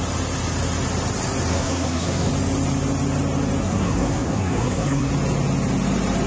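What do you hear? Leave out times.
Heavy truck's diesel engine pulling round a tight hairpin bend close by.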